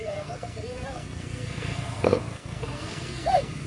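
Scattered short voice sounds over a steady low engine hum, like a vehicle running close by.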